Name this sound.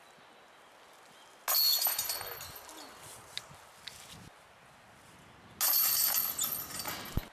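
disc golf basket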